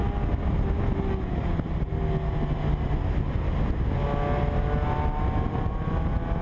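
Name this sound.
car engine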